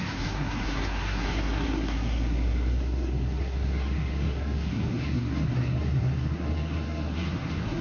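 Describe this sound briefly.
Heavy diesel dump trucks driving past on a rough road, engines running with a steady low drone.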